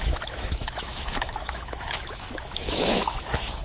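A hooked rainbow trout splashing at the water's edge as it is drawn in to the bank, with scattered small clicks and one louder splash about two and a half seconds in.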